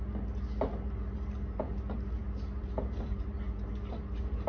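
Eating sounds of people eating rice and curry by hand from steel plates: a few short, wet clicks about once a second over a steady low hum.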